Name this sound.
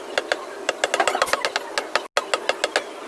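paint tube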